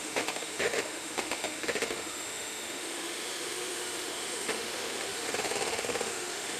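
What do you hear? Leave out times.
Kenwood electric hand mixer running steadily with a high whine, its twin beaters whisking egg whites with caster sugar. Short clicks come through as the beaters knock against the plastic bowl.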